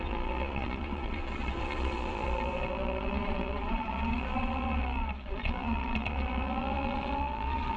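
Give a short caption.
Side-by-side UTV engine running under way, its pitch rising and falling with the throttle over a steady low rumble.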